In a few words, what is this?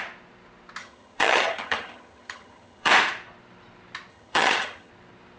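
air pistol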